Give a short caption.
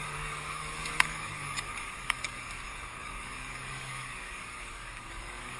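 Snowmobile engine heard from the rider's seat, its pitch rising and falling in steps as the throttle is worked through deep snow and brush.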